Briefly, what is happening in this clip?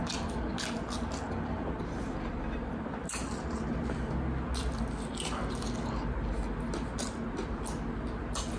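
Close-up eating of sesame-sauced chicken wings: wet chewing and biting with scattered sharp clicks and smacks.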